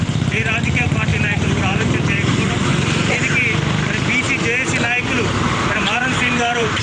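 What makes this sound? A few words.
vehicle engine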